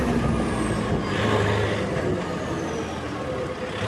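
Yanmar 1160SR turbo tractor's diesel engine running under way through a straight-through exhaust; the engine note eases slightly about three seconds in and picks up again near the end.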